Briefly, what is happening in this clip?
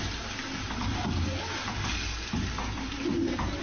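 Chopped onions frying in hot oil in a nonstick karahi, a steady sizzle, with a silicone spatula stirring and scraping them around the pan.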